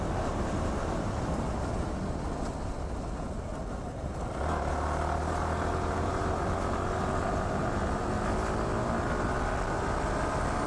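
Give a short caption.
Yamaha R15M's 155 cc single-cylinder engine running under heavy wind rush on the onboard camera.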